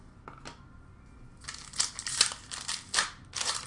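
Trading cards and their packaging being handled by hand: a run of crinkling and rustling that starts a little under two seconds in.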